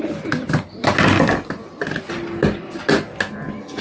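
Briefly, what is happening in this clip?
Clicks and knocks of a small screwdriver and wire being worked into the screw terminal block of an access controller circuit board while the positive 12 V wire is fastened.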